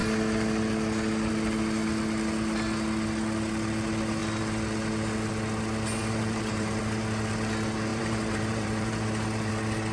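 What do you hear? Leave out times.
Floatplane's engine and propeller running at a steady pitch, heard from inside the cabin while the plane moves across the water.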